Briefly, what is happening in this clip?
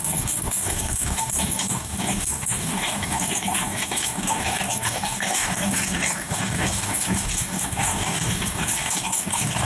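Tractor-mounted chain trencher digging through dry soil: a continuous dense clatter of the digging chain and its teeth, over the tractor engine running steadily.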